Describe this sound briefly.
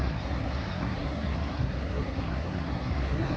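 Steady drone of an EH-101 Merlin, a three-engine helicopter, flying low over the sea. It mixes with the wash of breaking surf and wind on the microphone.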